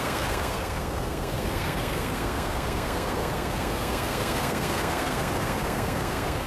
Canet den Berenguer, Valencia, Spain - LIQUID WAVE Agitated Sea, Medium Waves, From 5m in the Water
Canet de Berenguer, SPAIN
Beach at night, recorded in the water at 5m from the beach
REC: Sony PCM-D100 ORTF
7 August 2018